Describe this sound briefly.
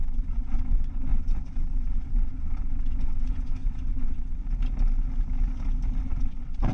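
A car driving on a dirt road, heard from inside the cabin: a steady low rumble of engine and tyres on gravel.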